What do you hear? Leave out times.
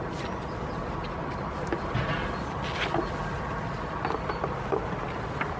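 Steady background rumble.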